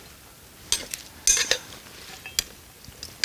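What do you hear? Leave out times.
Light, irregular clinks and taps, about seven of them, as a glass mixing bowl and utensils knock against a ceramic serving plate while dressed salad is tipped out of the bowl.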